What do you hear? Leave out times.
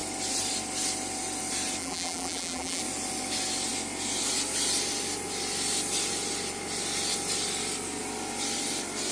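Compressed-air spray gun hissing in repeated short bursts as sanding sealer is sprayed onto bare wood. A steady machine hum runs underneath.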